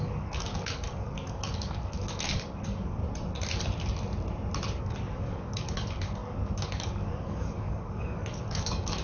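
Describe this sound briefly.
Paper cake cases crinkling and rustling with scattered soft clicks as sticky, honey-soaked griwech pastries are handled and rearranged in a glass bowl.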